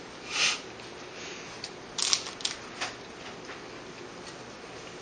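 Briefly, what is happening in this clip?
A person speed-eating double cheeseburgers: a few short chewing and breathing sounds over steady room noise.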